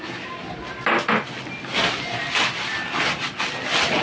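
Dishes knocking together twice in quick succession about a second in, followed by newspaper wrapping rustling and crumpling as the next dish is unwrapped, loudest near the end.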